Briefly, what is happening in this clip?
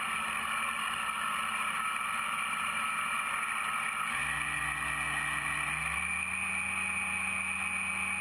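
Model boat's motor and 3D-printed jet drive running, heard close up from on board, a steady whine whose pitch steps up or down several times.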